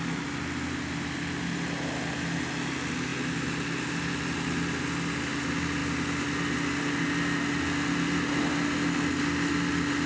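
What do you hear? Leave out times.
Large Jacobsen mower's engine running steadily while mowing, growing gradually louder.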